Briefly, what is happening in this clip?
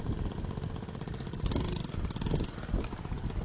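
Honda C90's small single-cylinder four-stroke engine running under way on a rough trail, its pitch rising several times as it is revved and pulls through the gears.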